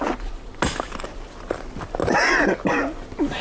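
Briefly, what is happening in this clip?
Iron mattock blade striking and prying at packed earth and stone around a large stone slab to work it loose.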